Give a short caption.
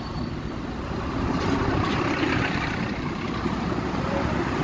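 Street traffic noise from motor vehicles.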